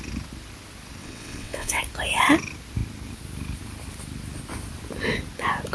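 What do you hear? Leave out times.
A domestic cat purring steadily, a soft low rumble heard close up, with quiet whispering over it.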